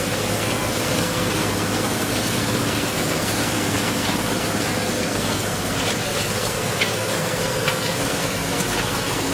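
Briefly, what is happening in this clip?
Valtra T162e tractor's diesel engine pulling a Lemken plough under load at low revs, running steadily at about 1000 rpm.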